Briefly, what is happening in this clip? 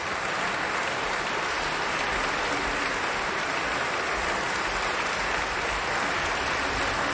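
Concert audience applauding steadily, with no break.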